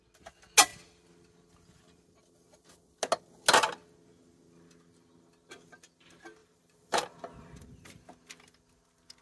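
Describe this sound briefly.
Metal air cleaner housing being lifted off and handled on an Oldsmobile Cutlass's carburetor: scattered clanks and knocks of sheet metal, about five louder ones, with lighter clicks and rattles between.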